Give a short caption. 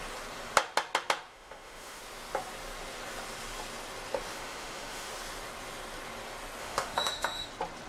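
Egg sauce of scrambled egg, tomato and onion frying with a steady sizzle in a stainless steel pot, while a wooden spoon stirs it and knocks against the pot.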